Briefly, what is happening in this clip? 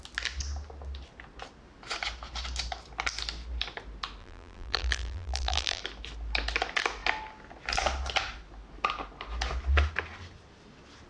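A stick of softened butter's wrapper crinkling as it is peeled off by hand, in repeated crackly rustles with low handling thuds.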